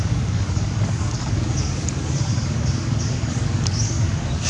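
Outdoor ambience: a steady low rumble under a run of short, high-pitched chirps repeating two or three times a second, with one sharp click near the end.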